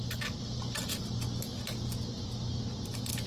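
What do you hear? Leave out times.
Light, scattered metal clicks and ticks as a cam sprocket and timing chain are handled by hand and worked onto the camshaft of an X-Pro Storm 125cc big-bore engine. The timing chain is too tight for the sprocket to go on easily. A steady low hum runs underneath.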